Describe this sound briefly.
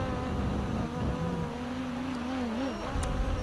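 Quadcopter's brushless motors and propellers whining in flight, the pitch wandering up and down as the throttle changes.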